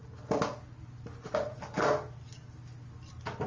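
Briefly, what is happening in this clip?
A knife cutting the tape on a small cardboard box and the box being handled: scattered scrapes and soft taps.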